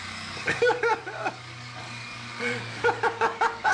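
Someone laughing in short bursts, twice, over a steady low hum.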